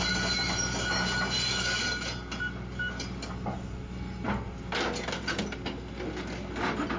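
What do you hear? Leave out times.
Hitachi Zaxis hydraulic excavator running under load while its bucket and thumb crush and tear at a scrapped bulldozer's steel body. A steady engine drone is broken by repeated metal clanks and knocks, with high creaks and screeches as the steel bends and rips.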